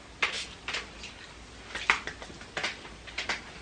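Small pump spray bottle spritzing a fine mist onto a face: a string of short hissing puffs, some in quick pairs.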